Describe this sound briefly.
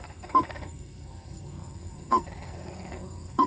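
White-breasted waterhen calling.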